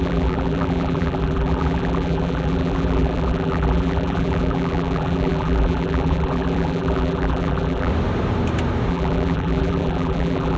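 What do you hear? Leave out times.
Single-engine Cessna's piston engine and propeller droning steadily in flight, heard loud from inside the cockpit. The pitch holds constant throughout.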